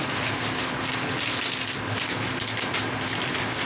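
A clear plastic bag crinkling as it is handled, in quick irregular crackles, over a faint steady hum.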